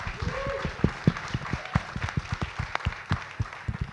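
Audience applause in an auditorium: many people clapping irregularly, fading slightly toward the end.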